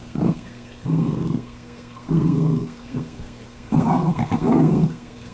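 Small dog growling in short rough bursts, about one a second, with a longer, louder growl about two-thirds of the way through: a warning growl at a puppy crowding it.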